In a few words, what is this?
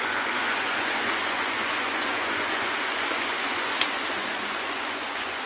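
ambient noise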